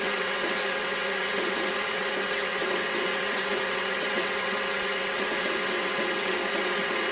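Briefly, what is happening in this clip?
Apple Lisa 2/5 computer and its external 5 MB Apple ProFile hard disk running during boot-up: a steady electrical and mechanical hum.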